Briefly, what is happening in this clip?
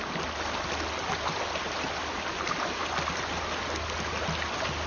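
Shallow rocky creek running steadily over stones and riffles, a constant rushing babble of water.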